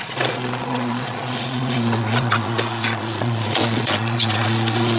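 A steady, low electric hum in a car, starting about half a second in and cutting off suddenly at the end, with a couple of light clicks partway through.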